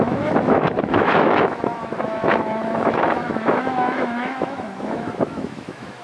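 Off-road race buggy's engine running hard as it pulls away over sand. The engine surges roughly at first, then holds a steady pitch for a few seconds before fading, with wind on the microphone.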